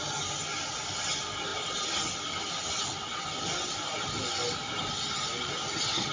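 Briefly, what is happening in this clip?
Narrow-gauge steam train getting under way, heard from a carriage window: the locomotive's steam hissing and its exhaust chuffing in a regular beat, over the rumble of the carriage wheels on the rails with a faint squeal.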